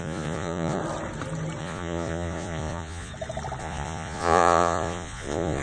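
Water trickling and sloshing around two Asian elephants bathing in a pool, with a low steady hum under it early on and a short, louder whoosh of noise about four seconds in.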